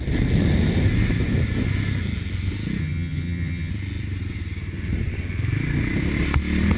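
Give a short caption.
1983 Husqvarna TC 500 motocross motorcycle engine running hard under throttle.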